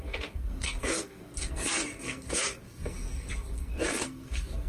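A person eating boiled pork trotter by hand: chewing with about six wet lip smacks and slurps spread through the few seconds, as the fingers are sucked clean of meat and juice.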